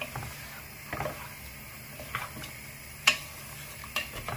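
Wooden spatula stirring and turning chicken wings in sauce in a stainless steel pot, with scattered scrapes and knocks against the pot and one sharp knock about three seconds in.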